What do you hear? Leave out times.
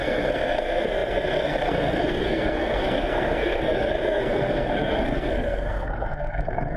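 Boat engines droning steadily, heard underwater through a GoPro housing, with the pitch sliding now and then.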